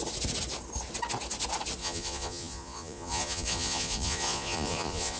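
A cloth rubbing and wiping over a dark ceramic teapot: faint, dry scuffing in two spells with a short lull between, and a light tick a little over a second in.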